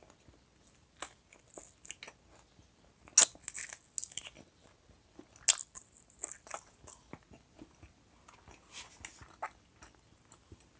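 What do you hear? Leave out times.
Close-miked biting and chewing of roast chicken wings, the crisp skin crunching in irregular bursts.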